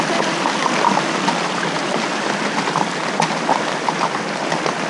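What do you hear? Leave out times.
Haflinger horses walking in a group, their hooves clip-clopping in a dense, irregular patter on a forest track, heard from the saddle.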